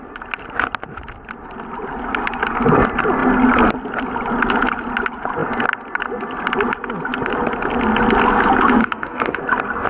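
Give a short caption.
Muffled underwater water noise through a submerged waterproof camera: water sloshing and bubbling, with many small clicks and knocks, swelling and fading unevenly.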